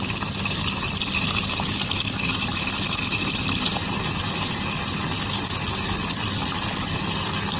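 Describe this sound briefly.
Tap water running steadily from a faucet into a sink basin.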